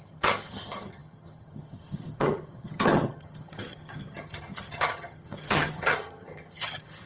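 Metal parts (a steel heating-element coil, a spanner and the stainless-steel autoclave body) being set down and handled on a wooden desk: a few sharp knocks and clinks, one followed by a short metallic ring, over a faint low hum.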